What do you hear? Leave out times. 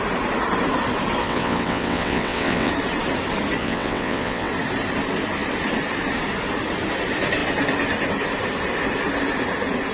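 A container freight train's flat wagons rolling past at speed.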